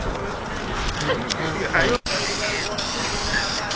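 Aerosol can of Dupli-Color vinyl and fabric spray paint hissing as it is sprayed onto a soft top. After a break about two seconds in, the hiss comes in long passes with short pauses between them.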